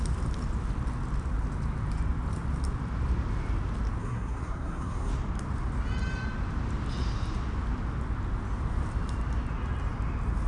Pirita Beach Tallinn, forest movements
recording from the Sonic Surveys of Tallinn workshop, May 2010